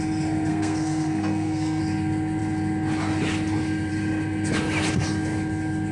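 Steady low electrical hum of room tone, with a faint rustle and a brief soft knock about four and a half seconds in.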